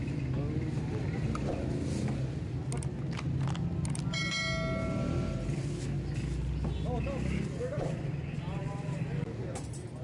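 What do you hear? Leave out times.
Roadside street background: a motor vehicle engine hums steadily.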